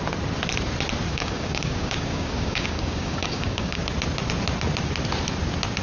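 Light, irregular clicks and taps of small plywood model-kit parts being handled and pressed together, as small wooden washers are fitted onto a pin one at a time.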